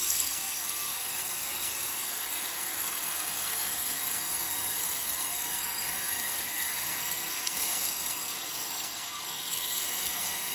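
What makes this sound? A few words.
band sawmill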